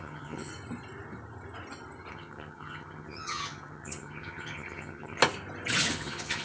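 Urad dal vadas deep-frying in hot oil in a kadai, a faint steady sizzle with small crackles. A steel slotted spoon clinks against the pan about five and a half seconds in as the vadas are turned.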